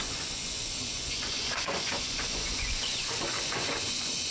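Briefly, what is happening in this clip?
Machete clicking and knocking against a bamboo strip.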